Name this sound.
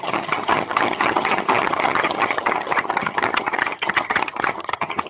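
applause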